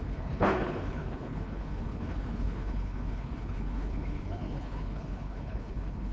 Soundscapes > Urban
A recording from Bloomsbury Square gardens, London. Day time.